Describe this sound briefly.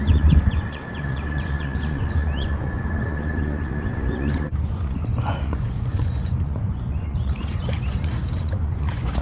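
Outdoor riverside ambience.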